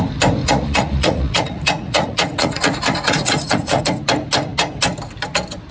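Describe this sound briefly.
Chipping hammer striking a fresh stick weld on the steel table frame to knock off the slag.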